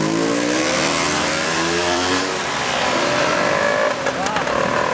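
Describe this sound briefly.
Motor scooters riding past one after another, each small engine's pitch rising as it accelerates away, the revs of several overlapping.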